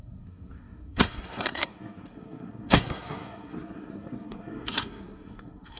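Shotgun fired at wood ducks in flight: sharp reports, the two loudest about a half and two and a half seconds in, the second trailing off in a fading echo, with a weaker crack about four and a half seconds in.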